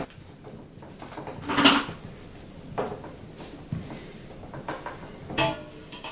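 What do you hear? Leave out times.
Hands pressing and working moist pottery clay slabs together on a wooden workbench: scattered soft knocks and pats, a few with a light clink.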